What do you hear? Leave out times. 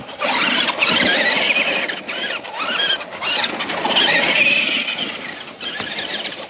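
Brushed electric motor and geared drivetrain of a Traxxas Rustler 4x4 RC truck whining, rising and falling in pitch as the throttle is opened and closed while it drives over dirt and grass.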